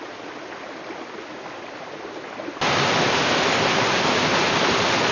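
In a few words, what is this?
stream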